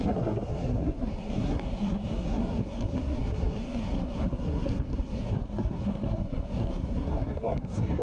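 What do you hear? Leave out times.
Suzuki V-Strom motorcycle engine running on the road.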